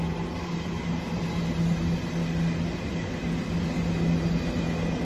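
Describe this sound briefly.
ÖBB Railjet Xpress passenger train running through the station at speed: the steady rumble and wheel-on-rail noise of its passing carriages, with a steady low hum.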